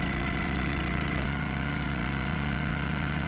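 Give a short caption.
Small gasoline engine of a Champion 27-ton hydraulic log splitter running steadily while firewood rounds are split, its note shifting a few times.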